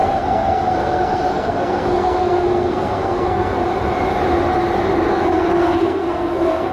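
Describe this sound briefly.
London Underground tube train heard from inside the carriage, running with a steady rumble of wheels and a held two-note hum from the train's machinery.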